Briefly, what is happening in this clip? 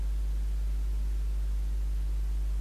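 Steady low electrical mains hum with a buzzy edge, unchanging throughout.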